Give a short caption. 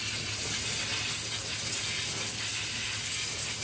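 Blue crabs being handled and cleaned: scattered clicks and knocks of shells and legs on the table.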